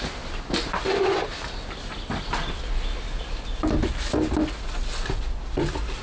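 Peeled birch poles knocking against one another and against the log frame as they are laid down, a series of hollow wooden clonks, loudest a little past the middle.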